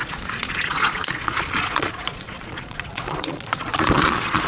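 Live mud crabs being handled: sharp clicks and scrapes of crab shell against a wooden chopping block, with a louder clatter about four seconds in as a hand reaches into a metal pan of crabs.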